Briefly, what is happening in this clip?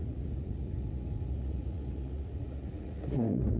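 A car driving slowly in traffic, heard inside the cabin: a steady low rumble with scattered light clicks.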